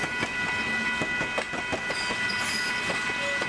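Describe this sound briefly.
Heritage passenger coaches rolling past on the rails, wheels clattering over the track, with a steady high-pitched tone throughout.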